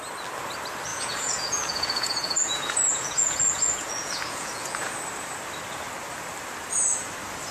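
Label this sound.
songbird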